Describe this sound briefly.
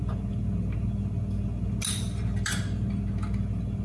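Scattered clicks, knocks and rattles of hand tools and metal and plastic engine parts as the carburetor and cover parts are unfastened and lifted off a small engine.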